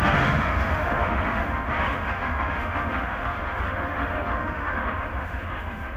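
Freight train rolling past: a steady rumble and rattle of cars and wheels on the rails, easing slowly in loudness.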